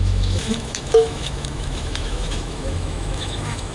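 A flying insect buzzing close by, with light rustling of raspberry leaves and stems being handled and a couple of short clicks about half a second in.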